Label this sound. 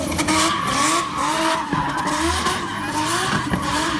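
drift car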